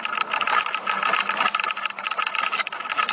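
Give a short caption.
Raindrops tapping rapidly on the camera over a Honda motor scooter riding through floodwater.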